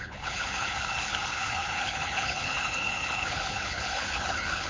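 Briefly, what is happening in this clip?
Huina RC excavator's electric motors and gearboxes whining as it drives on its tracks and works its arm, the pitch wavering as the controls change.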